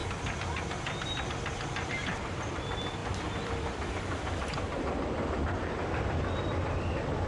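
Whitewater rapids rushing and churning around a round river raft: a loud, steady rush of water, with a low rumble that grows louder about halfway through.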